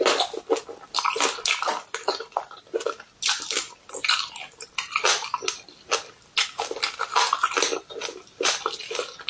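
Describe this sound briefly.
Close-miked eating sounds: wet, sticky smacking and chewing of pounded yam in slimy okra soup eaten by hand, with bites into goat meat. Irregular short clicks and smacks.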